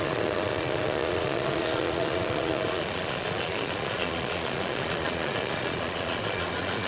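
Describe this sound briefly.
HO-scale model trains running on a layout: steady running noise of wheels on track and locomotive motors.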